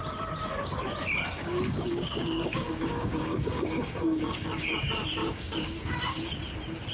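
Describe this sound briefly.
Farmyard chickens, a rooster crowing and hens clucking, with small birds chirping over a steady high-pitched drone.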